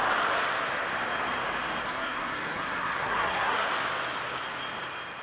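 Traffic passing at a level crossing: a vintage tram with its trailer rolls over the crossing, then cars hiss past close by on the wet road. The noise peaks just after the start and again about three and a half seconds in, then fades.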